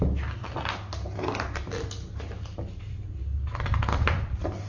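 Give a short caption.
Pages of a large hardback photography book being turned, several times over: each turn is a papery swish and rustle. A steady low hum lies beneath.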